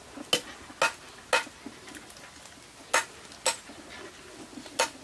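A knife chopping down onto a wooden cutting board: seven sharp chops, three about half a second apart, then two, then two more near the end.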